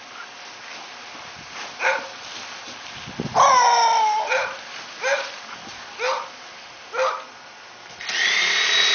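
A dog barking several times, about once a second, with one longer drawn-out falling bark about three and a half seconds in. Near the end comes a higher whine lasting about a second.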